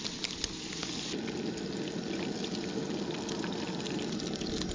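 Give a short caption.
Camp cooking sounds as catfish is prepared for frying: liquid pouring and stirring and the fish being handled. The sound changes abruptly several times, as in separate short shots.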